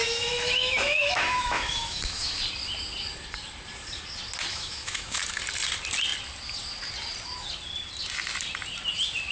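An animal call, drawn out and slowly rising, that ends about a second in. After it come a few sharp knocks and, near the end, faint short high chirps.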